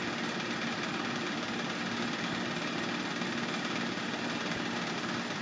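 A steady low hum under an even hiss, unchanging throughout.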